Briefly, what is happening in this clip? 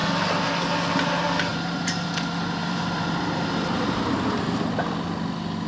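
Excavator's diesel engine idling with a steady low hum, with a couple of sharp clicks.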